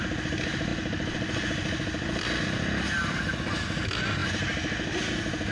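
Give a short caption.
Several motocross bikes idling together on the starting line, engines running steadily.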